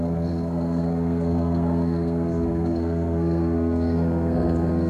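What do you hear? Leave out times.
Cessna 172 Skyhawk's piston engine and propeller droning in flight, a steady pitched hum that grows gradually louder as the plane approaches.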